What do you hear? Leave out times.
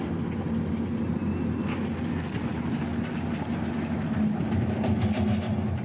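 Heavy diesel machinery running steadily at a stone crusher: a crawler excavator digging broken rock and the crusher working, with a constant engine drone and a few knocks of rock.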